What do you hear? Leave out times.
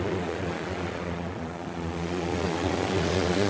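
A pack of outlaw karts racing, many small engines running at high revs together.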